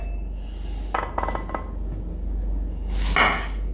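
Light knife and utensil knocks as strawberries are cut and put into a container: a few soft taps about a second in, then one sharper knock just after three seconds, over a low steady hum.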